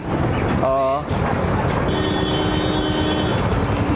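Loud, steady engine-like rumble that flutters rapidly. A brief voice cuts in about a second in, and a steady held tone with several pitches sounds through the middle.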